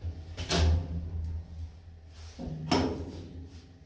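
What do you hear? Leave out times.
Rade Končar lift at a floor: a low hum from the car.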